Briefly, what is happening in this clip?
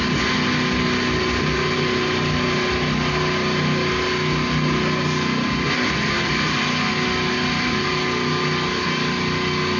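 Heavily distorted electric guitar, a Jackson JS30RR played through a Bugera 333 valve amp head, chugging out metal riffs in a steady, dense wall of sound.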